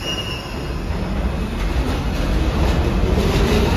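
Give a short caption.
R68 subway train pulling out of the station.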